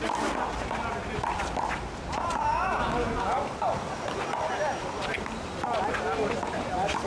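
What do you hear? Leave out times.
A one-wall handball rally: irregular sharp smacks of a hand striking the small blue rubber ball and the ball hitting the concrete wall and court. Voices talk and call out throughout.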